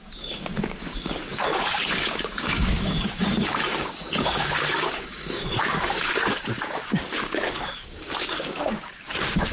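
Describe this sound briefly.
Footsteps wading through a muddy swamp, water sloshing and splashing at irregular intervals. A faint high chirp repeats in the background.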